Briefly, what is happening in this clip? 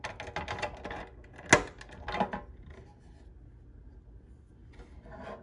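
Plastic toys and packaging being handled in an unboxing: irregular runs of taps, clicks and knocks.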